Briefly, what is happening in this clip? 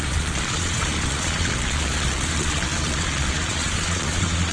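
Water running steadily, an even unbroken rush with no change.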